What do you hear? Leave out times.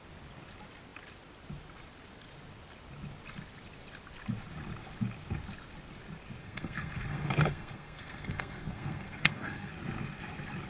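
A kayak being paddled: paddle strokes in the water with small knocks and rustles.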